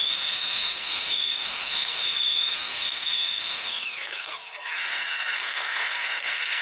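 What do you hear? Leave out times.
Plunge router running while cutting slot mortises in African mahogany for floating tenons, its high motor whine wobbling slightly in pitch under the cut.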